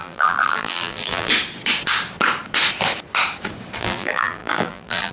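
Small plastic toiletry bottles, tubes and jars handled and packed into a fabric toiletry bag: a quick, irregular run of taps, clicks and rustles.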